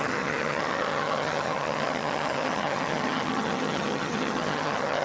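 Carrier WeatherMaster rooftop packaged HVAC unit running with its fans on, a steady rush of moving air and machinery.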